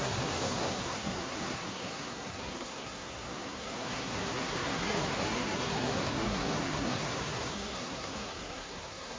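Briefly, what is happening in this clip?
Storm waves on the sea breaking and washing up the shore.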